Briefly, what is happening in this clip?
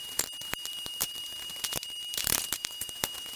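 Plasma cutter arc cutting through a steel bolt head.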